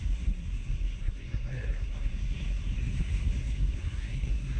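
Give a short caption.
Wind buffeting the microphone of a camera carried on a paraglider in flight: a loud, steady rumble, with a few faint short chirps now and then.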